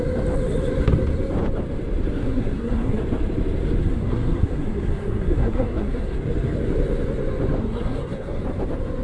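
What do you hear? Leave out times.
Electric go-kart motor whining steadily over a heavy rumble of the kart on the track.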